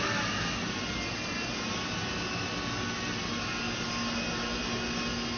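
Small radio-controlled helicopter hovering indoors: a steady whir of its motor and spinning rotor blades, with a faint whine that holds a constant pitch.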